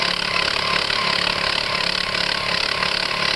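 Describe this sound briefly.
Two-man gas-powered earth auger running steadily at high speed, its engine holding one pitch as the bit turns in frozen ground and cuts little.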